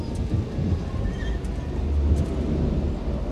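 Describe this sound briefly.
Wrecked train after a crash: a deep low rumble throughout, with hissing steam, crackling fire and scattered metallic clicks and creaks.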